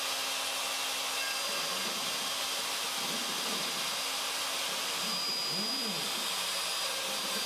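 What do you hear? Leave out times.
Craftsman 2 hp router, the spindle of a CNC machine, running with a steady high whine while its bit cuts into a cedar fence picket.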